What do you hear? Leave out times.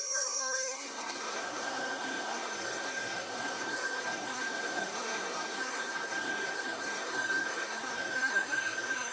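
CNC router's air-cooled spindle running with a steady high whine while the bit carves the sheet.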